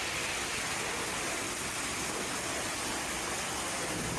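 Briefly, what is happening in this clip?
Steady rain falling, a continuous hiss.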